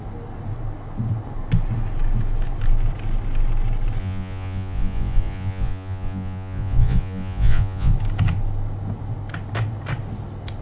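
Scattered clicks of computer keys: a couple of single clicks about two seconds in, then a run of them from about seven seconds on, over a low steady hum.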